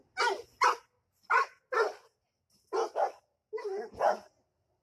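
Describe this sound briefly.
A dog barking repeatedly, in quick pairs and threes of barks, at a dog on the other side of a fence.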